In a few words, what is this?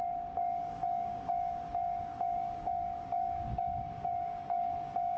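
crossing bell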